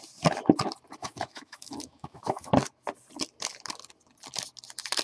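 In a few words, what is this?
plastic wrapper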